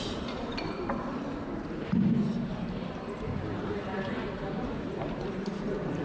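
Ca trù accompaniment: sharp clicks of the phách bamboo clappers and notes from a đàn đáy long-necked lute, with one loud trống chầu drum stroke about one and a half seconds in that rings briefly.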